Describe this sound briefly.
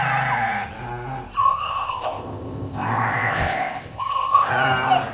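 Goats and sheep bleating, one call after another, about ten in all, several with a quavering, wavering pitch.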